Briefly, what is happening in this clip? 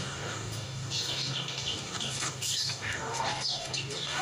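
Black-headed bulbul (kutilang sutra) calling: a busy run of short chirps and quick whistled notes, with louder bursts now and then, over a steady low hum.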